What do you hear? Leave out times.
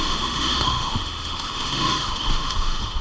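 KTM 525 EXC single-cylinder four-stroke enduro motorcycle ridden slowly along a dirt trail, its engine running steadily under frequent clattering knocks from the bike over the rough ground.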